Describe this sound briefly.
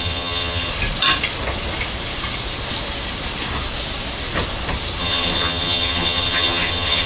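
Chicken strips frying in hot vegetable oil in a Dutch oven.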